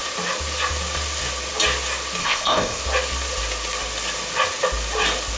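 Diced onions sizzling in hot oil in a pot over medium-low heat while a spatula stirs them, with a few sharp scrapes and taps of the spatula against the pot, the sharpest about two to three seconds in.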